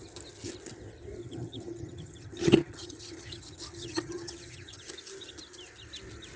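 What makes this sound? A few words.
francolin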